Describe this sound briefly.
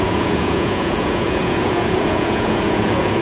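Electric train in a railway station, its machinery giving a steady hum.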